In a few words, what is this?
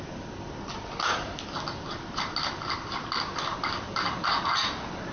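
wrench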